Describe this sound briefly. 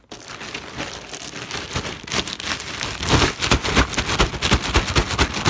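A plastic mailer bag crinkling and tearing as it is slit open with a pocket knife and rummaged through, along with paper wrapping. There are two brief pauses.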